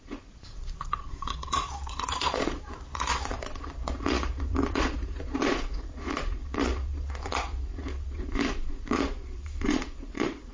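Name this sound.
chewing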